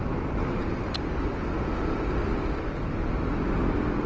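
Motor scooter riding along in city traffic: a steady rush of wind on the microphone over the running engine and the surrounding cars, with a short click about a second in.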